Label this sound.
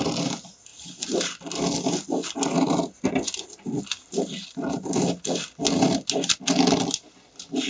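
scissors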